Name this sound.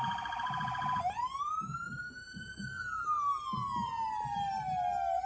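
siren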